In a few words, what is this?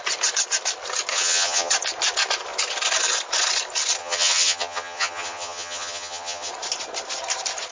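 floor scraping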